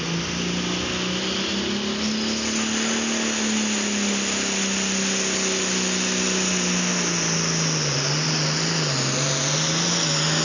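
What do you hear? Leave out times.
Modified pulling tractor's engine running flat out under load on a hook.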